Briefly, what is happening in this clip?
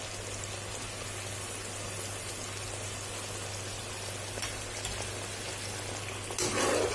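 Sweet and sour sauce simmering in a pot with a steady hiss, just thickened with cornstarch slurry, over a steady low hum.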